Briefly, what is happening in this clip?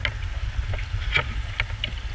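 Kayak moving through calm water under its own power.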